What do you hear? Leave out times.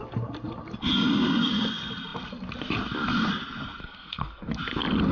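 Scuba diver breathing underwater through a regulator.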